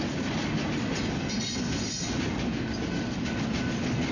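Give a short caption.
Intermodal freight train of trailers and double-stack container cars rolling steadily past, wheels clacking over the rail joints.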